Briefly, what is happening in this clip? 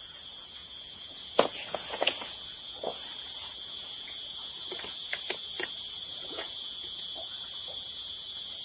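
Steady, high-pitched chorus of tropical forest insects, crickets or cicadas, buzzing and trilling without a break.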